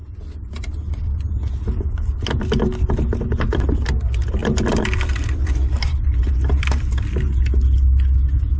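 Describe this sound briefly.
Replacement tilt motor for an OMC Stringer outdrive being worked by hand into its mount.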